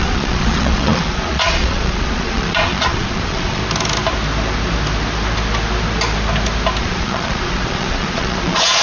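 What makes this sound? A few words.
power tool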